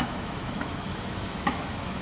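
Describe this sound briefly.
Steady low rumble of distant city traffic.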